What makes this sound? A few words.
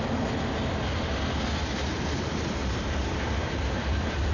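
freight train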